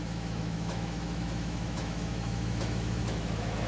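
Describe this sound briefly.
Maserati Quattroporte's 4.2-litre V8 running at a steady idle as the car creeps onto an inspection lift, with a few knocks along the way.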